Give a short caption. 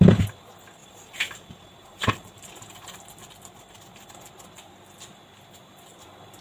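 Wooden spatula knocking and scraping on a non-stick metal plate as carrot halwa is pressed and spread flat.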